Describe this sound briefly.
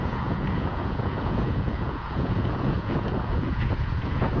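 Wind buffeting the microphone of a camera on a moving bicycle, a dense steady rumble.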